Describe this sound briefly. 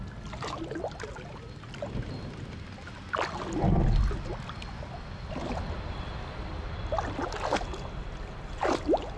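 Water trickling and pouring as a soapy die-cast toy Mini Cooper S is rinsed clean.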